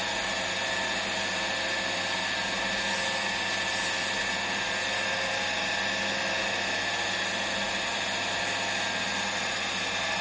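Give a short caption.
Commercial spiral dough mixer turning flour in its steel bowl.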